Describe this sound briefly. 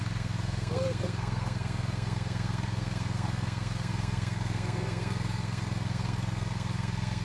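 An onboard engine on a small fishing boat running steadily at a constant speed, a low, even drone that does not change throughout, with faint voices in the background.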